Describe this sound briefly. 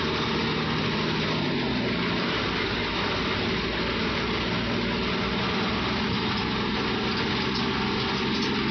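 Steady engine and road noise heard from inside a moving vehicle in city traffic.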